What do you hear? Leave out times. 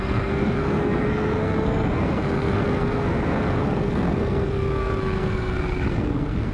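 Honda CBR600RR inline-four sport bike with a Toce aftermarket exhaust, accelerating hard.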